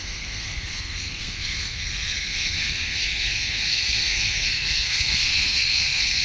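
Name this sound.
insects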